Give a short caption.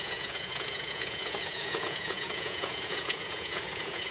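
Motor and gearbox of a ride-on toy taxi car whining and rattling steadily as it drives along concrete.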